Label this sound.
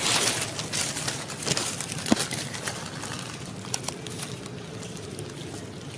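rustling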